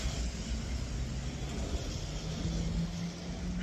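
Street traffic going by: a steady mix of engine and road noise, with a low, even engine hum coming up out of it about three seconds in.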